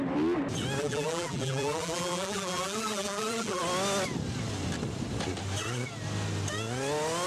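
Race car engine heard onboard at full throttle on a dirt autocross track: the engine note climbs in pitch and drops back at each gear change, over a steady hiss. About half a second in, the sound cuts abruptly from one car to another.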